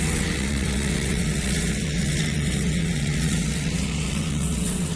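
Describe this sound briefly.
Heavy-equipment diesel engine running steadily at a constant pitch, a continuous low hum and rumble.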